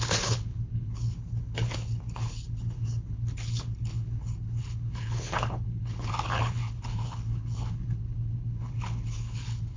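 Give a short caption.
Sheet of black paper being torn by hand.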